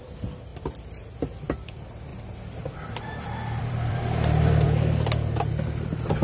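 Metal spoons clinking and scraping against plates and the rice cooker's inner pot as rice and food are served. Through the second half a low engine rumble swells up and then eases, like a vehicle going past.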